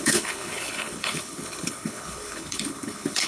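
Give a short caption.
A few sharp plastic clicks.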